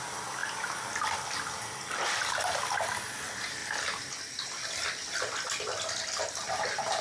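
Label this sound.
running water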